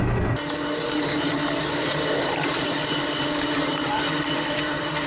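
A short knock at the start, then faint rustling and light ticks as a paper towel damp with cleaner is rubbed over a vinyl boat seat cushion, over a low steady hum.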